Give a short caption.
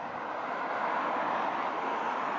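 A passing vehicle.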